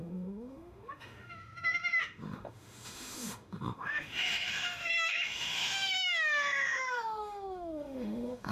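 Domestic cat yowling defensively at a stuffed toy cat: a low moan, a short higher yowl, a hiss about two and a half seconds in, then a long yowl that slides down in pitch.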